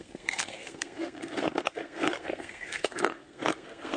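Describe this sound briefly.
Close-miked crunching and chewing of shaved ice topped with passion fruit pulp: a continuous run of crisp crunches, bite after bite, with a few brief pauses.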